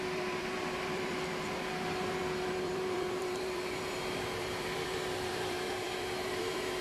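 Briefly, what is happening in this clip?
Masterwood Atlas 5XL five-axis CNC machining centre running, its head and dust extraction making a steady rushing noise with a steady mid-pitched whine.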